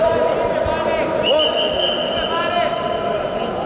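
A referee's whistle blown in one long steady blast from about one and a half seconds in until just before the end, stopping the action in a Greco-Roman wrestling bout. Voices call out around the mat throughout.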